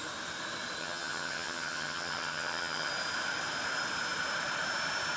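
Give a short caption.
JetCat 120 model gas turbine on an RC glider starting up. A rising whine comes first.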